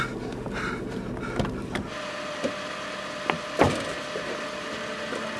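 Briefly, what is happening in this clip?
A low steady hum inside a car.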